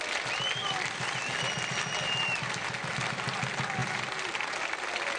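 A large crowd of thousands of football supporters applauding steadily, with a few voices calling out above the clapping.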